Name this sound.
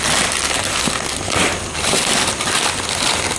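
plastic bag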